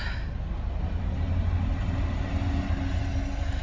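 Car interior noise: a steady low rumble of engine and road sound heard from inside the cabin, with a faint steady hum through the middle.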